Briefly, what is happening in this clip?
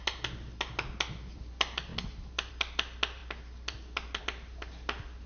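Chalk writing on a chalkboard.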